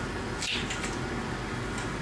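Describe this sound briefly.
Eggs being cracked into a frying pan.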